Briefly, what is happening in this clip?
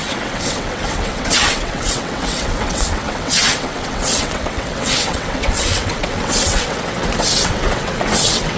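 Straw broom sweeping rainwater across wet, muddy packed-earth ground.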